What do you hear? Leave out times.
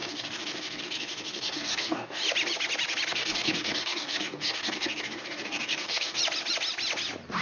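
Melamine foam eraser pad scrubbed back and forth over wet, textured vinyl upholstery: a steady rasping rub, broken by short pauses between strokes.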